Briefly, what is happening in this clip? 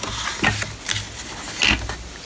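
Paper being trimmed and handled: scattered small clicks and taps.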